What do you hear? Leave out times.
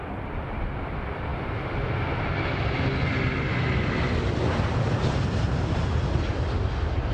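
Airbus A330-323 twin-jet's Pratt & Whitney PW4000 turbofans at takeoff power during the takeoff roll and liftoff. The noise grows louder as the jet passes.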